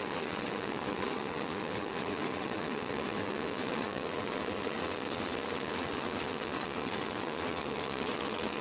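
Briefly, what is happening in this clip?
Three-mouth gear chaff cutter, driven by an electric motor, running and chopping green fodder stalks as they are fed in by hand: a loud, steady mechanical running and cutting noise.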